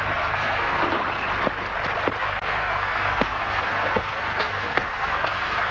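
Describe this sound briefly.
Steady rain falling in a loud even hiss, with scattered drips and splashes.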